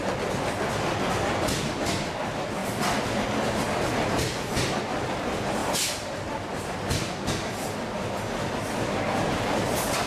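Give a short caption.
Several antique stationary engines running together: a steady mechanical clatter with sharp clacks at irregular intervals.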